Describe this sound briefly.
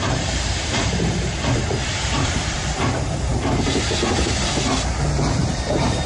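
Norfolk & Western 611, a J-class 4-8-4 steam locomotive, drawing closer and growing steadily louder, its exhaust beating in short, evenly spaced chuffs over hissing steam.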